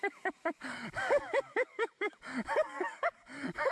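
Hard, breathless laughter: a rapid run of high-pitched 'ha' bursts, several a second, that rises and falls without any words.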